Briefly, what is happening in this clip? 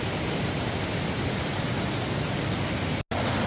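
Steady rush of water pouring down a tiered waterfall.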